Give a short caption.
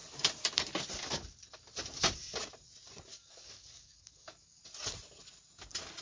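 Woven bamboo wall panel rattling and knocking against the bamboo frame as it is handled: an irregular run of sharp clicks and clatters with short pauses.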